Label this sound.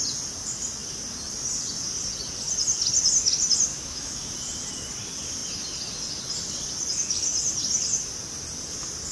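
insects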